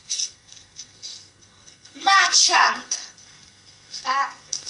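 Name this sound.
foil wrapper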